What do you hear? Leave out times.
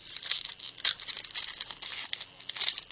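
Foil wrapper of a Magic: The Gathering Ikoria booster pack crinkling and tearing as it is opened by hand.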